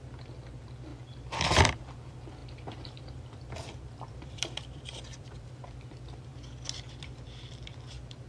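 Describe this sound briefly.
A person biting into and chewing a fried chicken sandwich close to the microphone.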